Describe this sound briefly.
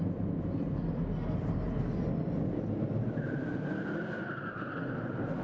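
Cars drifting and doing donuts: engines running hard with tyres squealing across the pavement.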